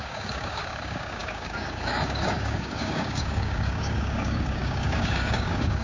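Mahindra Yuvo Tech+ 585 tractor's four-cylinder diesel engine running steadily under heavy load, pulling a mouldboard plough through hard, dry soil, with a few brief sharp ticks over the engine.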